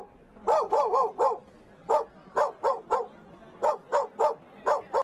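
A dog barking over and over, short pitched barks in quick runs of three to five, about a dozen in all, after the end of a longer drawn-out call at the start.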